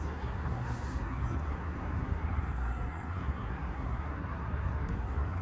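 Steady outdoor background noise: an even rushing sound over a constant low rumble, with a few faint high bird chirps about halfway through.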